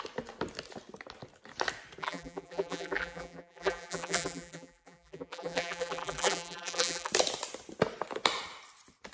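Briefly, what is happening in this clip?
Fingers pressing and poking glossy slime in the wells of a plastic palette tray: a run of sticky crackling clicks and small squelches, broken by short gaps a few times.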